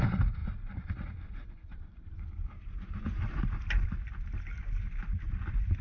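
Wind buffeting the microphone and water sloshing around a small boat, with a sharp splash about four seconds in as a hooked dorado (mahi-mahi) thrashes at the surface.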